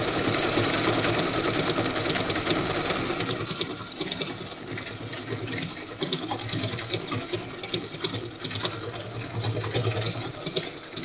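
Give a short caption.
Sewing machine running continuously, sewing a decorative stitch over the seams of a crazy quilt block with a fast, even chatter of needle strokes.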